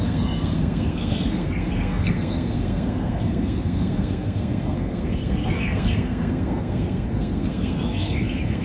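Birds chirping in short spells about four times over a steady low outdoor background rumble.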